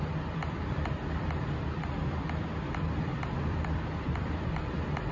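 Daikin air conditioner running with a steady low hum and airflow noise, under a regular light ticking about twice a second.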